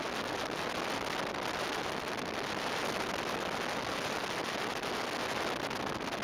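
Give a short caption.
Steady rush of airflow over a camera mounted outside a glider's fuselage as the glider is winch-launched into a steep climb.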